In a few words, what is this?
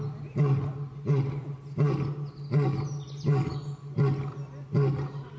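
lion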